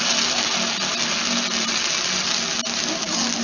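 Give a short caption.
Paniyaram batter sizzling in hot oil in the cups of a cast-iron paniyaram pan.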